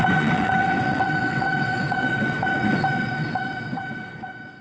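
Railway level-crossing bell ringing in a steady two-tone peal, about two strikes a second, over the low rumble of a KRL commuter electric train passing the crossing. The sound fades out near the end.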